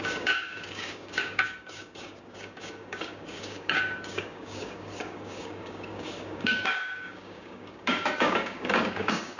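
A spatula scrapes and knocks around the inside of a Thermomix TM6's stainless-steel mixing bowl, clearing sugar off the sides, and the bowl rings briefly after several knocks. Near the end comes a burst of clunks as the bowl is set back into the machine.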